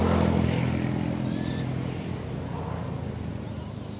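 A motor vehicle passing by: a steady engine drone, loudest about half a second in and then slowly fading away.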